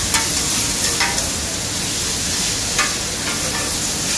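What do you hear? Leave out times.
Blood sausage, beef tripe and glass noodles in sauce sizzling steadily on a flat iron griddle while being stir-fried. Metal spatulas scrape and click against the griddle now and then.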